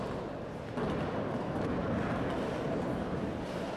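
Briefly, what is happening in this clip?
Busy ninepin bowling hall during competition: continuous crowd chatter with the rumble and thuds of balls on the lanes and pins being knocked down.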